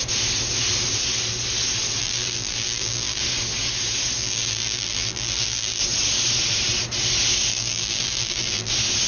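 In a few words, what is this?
spray gun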